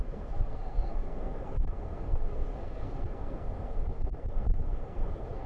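Diesel-electric freight locomotive running with a train of covered hopper cars, a loud, steady rumble of engine and rolling train.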